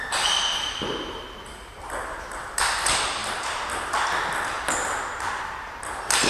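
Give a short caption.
Table tennis rallies: the celluloid-type ball clicking quickly back and forth off bats and table in runs.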